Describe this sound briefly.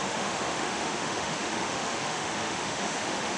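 Steady rushing noise, even and unbroken throughout.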